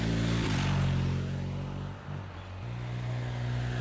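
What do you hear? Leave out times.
BMW R1250R's boxer twin engine and exhaust as the motorcycle rides past under power.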